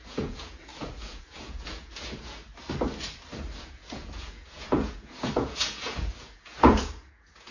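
Shoes stepping and tapping on a wooden floor in the quick, even footwork of the Charleston step, about two steps a second. The hardest step lands about six and a half seconds in, and the steps stop shortly before the end.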